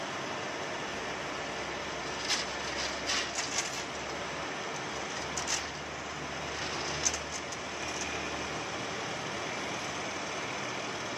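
A heavy vehicle's diesel engine running steadily, with a few sharp knocks in the first half.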